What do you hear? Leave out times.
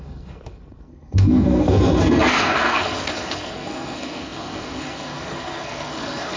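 Sloan Royal-111 flushometer valve flushing an American Standard Afwall toilet.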